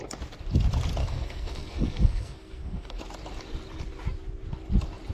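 Wind buffeting the microphone aboard a small fishing boat, with irregular low thumps of the boat on the water and a faint steady hum from about two and a half seconds in.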